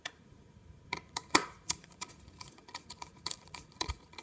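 Irregular sharp clicks and light taps as a small Torx screwdriver works the screws on a hard drive's circuit board, with the drive being handled on a glass desktop.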